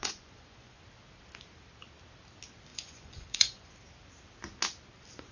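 Short plastic clicks and handling sounds as a clear protective cap is pulled off a DisplayPort cable's connector and the plugs are turned in the hands. There are about eight separate clicks with quiet gaps between them; the loudest comes a little past three seconds in.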